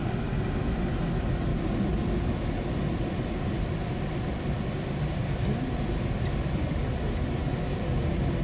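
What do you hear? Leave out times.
Freight train cars rolling past a grade crossing.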